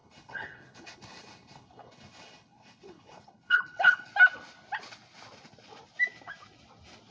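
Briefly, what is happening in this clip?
A pit bull-type dog hanging from a rope-hung tire on a spring pole, making short high whines in several clusters as it grips and tugs, with dry leaves rustling and crunching under its feet.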